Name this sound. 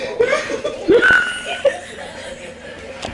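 laughter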